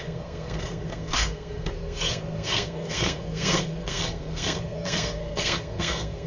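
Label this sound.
knife scraping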